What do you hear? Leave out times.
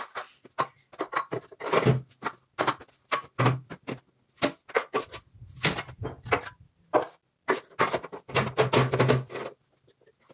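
Irregular knocks, clatters and scrapes of long metal bars being handled and set down on and against a metal-topped worktable.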